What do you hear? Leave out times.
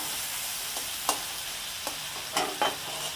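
Chopped tomatoes and salt sizzling in hot mustard oil in a kadai.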